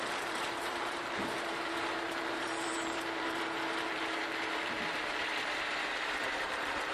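Zip-line trolley pulleys running along the steel cable: a steady whirring hum over a constant hiss.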